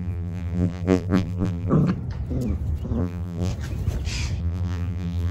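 Five-week-old Australian Shepherd puppies play-fighting, one giving a quick run of short growls and yips between about a half and three seconds in.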